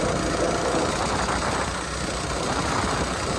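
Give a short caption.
Low-powered rental go-kart engine running hard, heard from the driver's seat while the kart laps the track.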